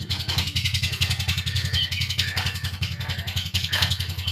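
Engine running steadily at a constant speed with an even chugging beat, about a dozen beats a second.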